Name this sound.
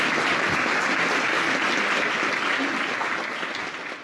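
applause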